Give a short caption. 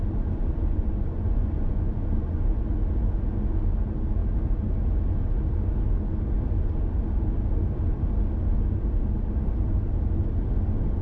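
Steady low rumble of a car driving along a road: tyre and engine noise with a faint steady hum.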